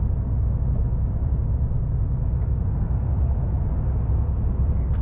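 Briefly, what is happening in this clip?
MAN TGX truck driving at a steady speed: a constant low diesel engine drone with tyre and road noise, and a few faint clicks.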